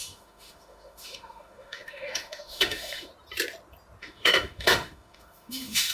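Spoon and cutlery clinking against a small bowl and a metal serving platter: a scatter of sharp clinks, the loudest two in quick succession about four and a half seconds in.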